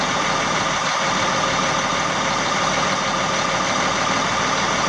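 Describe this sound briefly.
Cummins M11 10.8-litre straight-six diesel of a 1998 International 5070 mixer truck, idling steadily.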